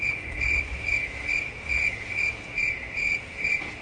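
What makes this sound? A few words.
cricket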